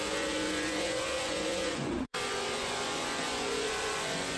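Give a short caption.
Chevrolet SB2 small-block V8 race engine running on an engine dyno, its pitch climbing steadily as it revs up through a pull.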